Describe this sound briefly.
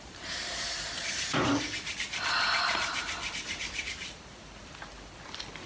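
Sips of a soft drink from a thin plastic cup and handling of the cup.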